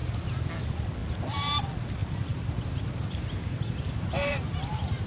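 Domestic goose honking twice, about three seconds apart, each call short with a rising-then-falling pitch, over a faint steady low rumble.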